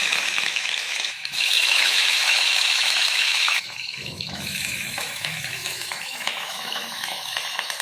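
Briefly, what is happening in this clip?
Hot oil sizzling loudly in a kadhai as spices and chopped vegetables are tempered in it.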